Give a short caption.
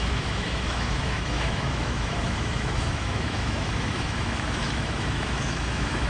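Street ambience on foot.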